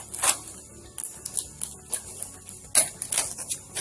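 Hands handling and crinkling a taped, plastic-wrapped parcel while starting to open it: scattered sharp crackles and clicks, with one louder snap about three seconds in.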